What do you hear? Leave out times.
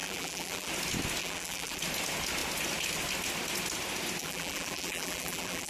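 Steady rain falling on broad banana leaves: a constant hiss with a dense scatter of individual drop hits.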